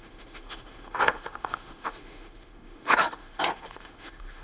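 A Samoyed sniffing in a few short, sharp bursts as it noses at a plastic dog puzzle toy, hunting for hidden treats.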